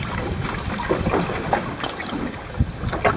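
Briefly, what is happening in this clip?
Wind buffeting the microphone on a small boat at sea, with scattered light clicks and knocks as the spinning rod and reel are handled during the fight with a fish.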